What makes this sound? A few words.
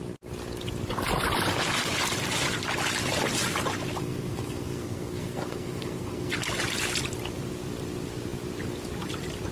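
water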